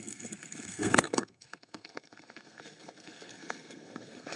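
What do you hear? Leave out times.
Close handling noise of hands working a fishing lure and baitcasting reel: scattered small clicks and rustles.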